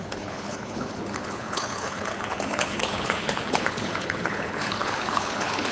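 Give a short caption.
Audience applauding.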